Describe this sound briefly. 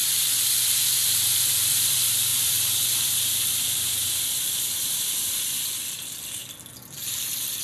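Rainsticks tipped end over end, the filling trickling down through the tube in a long, even rain-like hiss.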